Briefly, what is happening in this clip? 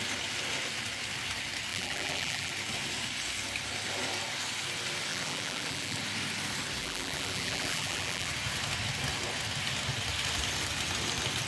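N gauge model train running along the track: a steady whir of the small motor with the rumble of wheels on the rails.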